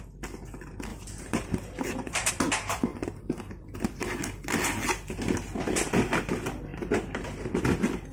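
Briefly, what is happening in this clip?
Clear plastic shoe storage boxes being handled while small plastic connector clips are fitted between them.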